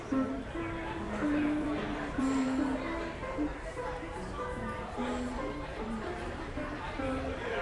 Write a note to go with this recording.
*Best with headphones* Eating, drinking, listening and people-watching at Cafe du Monde in NOLA. Street performer, traffic, dishes, talking, laughing, CA-14(quasi binaural) > Tascam DR100 MK2